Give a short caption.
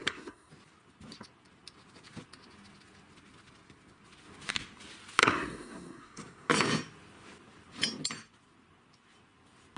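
Steel parts clinking and knocking as they are handled and fitted together by hand.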